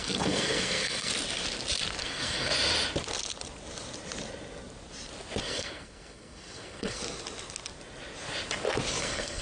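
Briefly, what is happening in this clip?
Clear plastic laminating film crinkling and rustling as it is handled, ironed onto an EPP foam wing and trimmed with scissors, with scattered sharp clicks and taps.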